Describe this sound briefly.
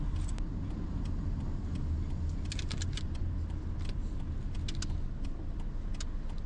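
A car driving: a steady low rumble of engine and road, with scattered light rattles and clicks.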